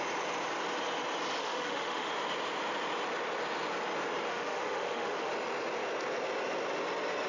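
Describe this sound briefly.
Several radio-controlled model trucks driving, their electric motors and gearboxes whining in tones that slowly rise and fall over a steady hiss.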